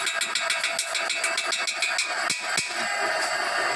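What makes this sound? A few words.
hammer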